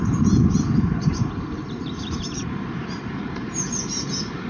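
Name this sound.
songbird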